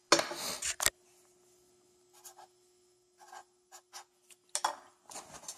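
Clicks and rustling of handling, then a Sharpie felt-tip marker making a series of short, faint scratchy strokes as it writes a number on blue painter's tape, with more handling noise near the end.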